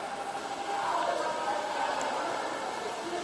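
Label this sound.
room ambience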